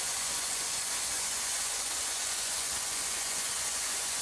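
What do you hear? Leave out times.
Oxy-acetylene cutting torch hissing steadily as its flame cuts through steel.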